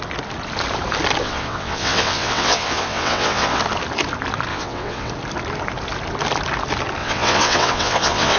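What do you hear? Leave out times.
Mallard ducks splashing and paddling in shallow water in uneven bursts, with occasional quacks.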